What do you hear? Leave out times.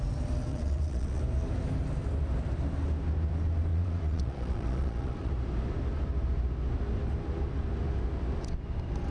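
City street traffic noise: a steady low rumble of passing vehicles.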